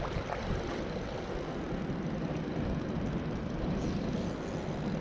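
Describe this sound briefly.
Steady rush of wind and fast-flowing canal water.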